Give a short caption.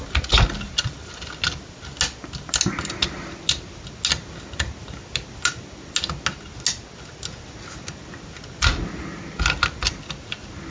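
Lock pick and tension wrench working the pins of an old Eagle mailbox lock: irregular small sharp clicks.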